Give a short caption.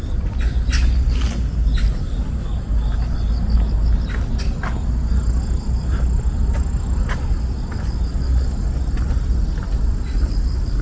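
Insects chirping in short, fast pulsed trills over a faint steady high tone, with scattered footsteps and a steady low rumble underneath.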